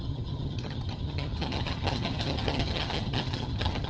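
Foil chip bag of Lay's potato chips crinkling as it is handled and torn open: a run of short, sharp crackles. Under it a steady low hum.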